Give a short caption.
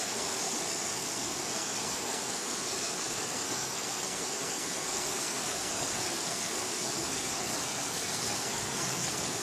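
Heavy thunderstorm rain pouring steadily, an even, dense hiss.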